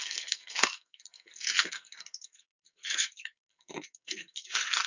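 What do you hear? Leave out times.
A person chewing crunchy fried food, fries and fried chicken, close to the microphone: irregular runs of crunching with short pauses between mouthfuls.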